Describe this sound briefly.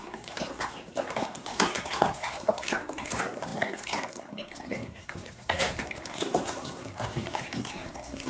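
A pit bull chewing raw meat on the bone close to a microphone: wet smacking and a dense, irregular run of sharp crunches and crackles.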